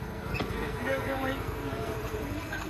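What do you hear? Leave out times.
Auto-rickshaw engine running with a low, rapid throb, under people's voices talking.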